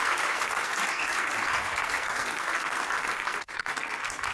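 Audience applauding, the clapping thinning out in the last second or so.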